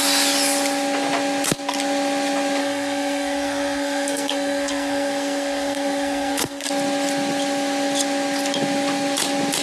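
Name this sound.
nail gun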